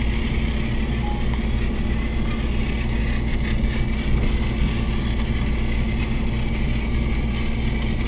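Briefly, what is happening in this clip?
Battery-powered Tomy Plarail Percy toy train running laps with its cars, its small motor whirring steadily and its plastic wheels rattling on the plastic track.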